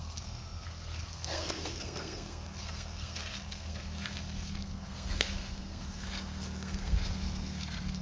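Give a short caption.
A cobra hissing in long breaths.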